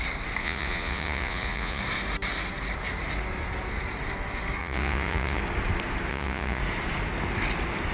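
Wind rumbling on a phone microphone over street noise, with the rustle and light clatter of plastic bags and things being rummaged through in a car boot.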